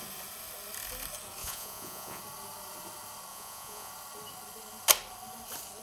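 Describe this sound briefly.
Porst Uniflex TTL SLR camera: a few sharp clicks as the self-timer is set.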